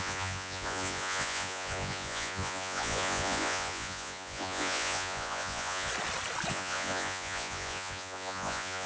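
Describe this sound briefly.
Small waves lapping along a lakeshore: a steady, gently surging wash of water, with wind in the background.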